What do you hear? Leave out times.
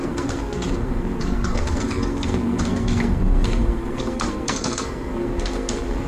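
Typing on a computer keyboard: irregular runs of quick key clicks over a steady low hum.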